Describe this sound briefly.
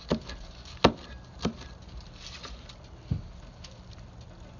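Meat cleaver chopping green onions.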